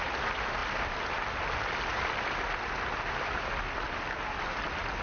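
Outdoor crowd applauding steadily.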